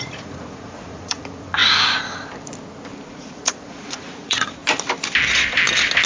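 Glass bottles being handled: a string of light clinks and knocks, with a short rustle about two seconds in and a denser run of clinking and rustling in the last two seconds.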